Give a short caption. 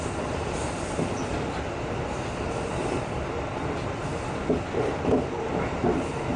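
KiHa 200 series diesel railcar running along the line, heard from the front of the train.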